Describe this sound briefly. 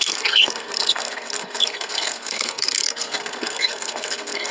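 Hot tip of a wood-burning pen dragged over cedar in short strokes, making an irregular scratchy, squeaky hiss as it burns letters into the grain. A few faint steady tones sit underneath.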